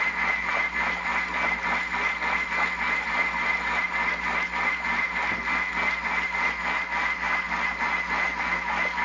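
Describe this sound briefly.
Thermomix TM31 running steadily at speed 4 with the butterfly whisk fitted, whisking vinaigrette into an emulsion as olive oil drips in through the lid. A steady whir with a constant high whine.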